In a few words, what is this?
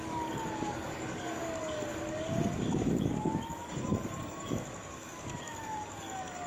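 siren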